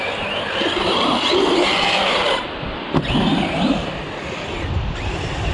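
Brushless electric motor of a Corally Asuga 6S RC buggy whining as it speeds up and lets off, its pitch rising and falling, with a single sharp knock a little past the middle.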